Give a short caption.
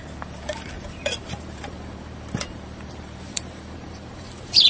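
Birds chirping: a few short, sharp, high calls scattered through the stretch.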